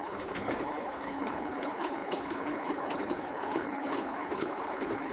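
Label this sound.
blind motor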